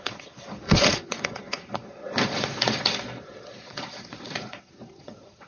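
A single sharp thump about a second in, then soft rustling and scattered light clicks that die away to near quiet in the second half: footsteps and handling noise from someone moving around with a handheld camera.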